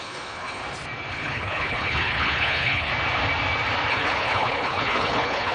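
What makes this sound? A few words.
jet engine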